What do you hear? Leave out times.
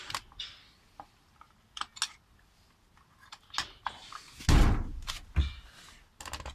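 Handling noise as the motor, gearbox and drive-rod unit of a Raymarine ST1000/ST2000 tillerpilot is set into its plastic casing: irregular light clicks and knocks of plastic and metal parts.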